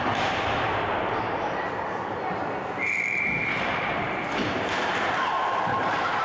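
Ice hockey game in a rink: repeated thuds of sticks, pucks and skates over a steady noisy din, with scattered voices. A short high steady tone sounds about three seconds in.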